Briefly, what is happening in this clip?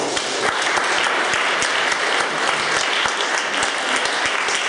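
Audience applauding.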